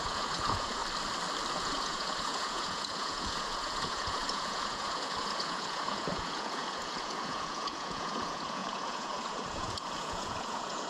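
Small shallow creek babbling steadily over stones.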